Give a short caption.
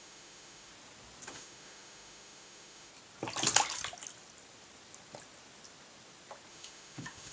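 A cat's paw dabbing into water in a plastic tub, making small splashes and drips in several short bouts.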